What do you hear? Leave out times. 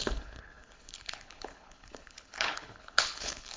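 Plastic shrink wrap on a cardboard box being slit with a knife and torn off, crinkling in irregular rustles and sharp scrapes.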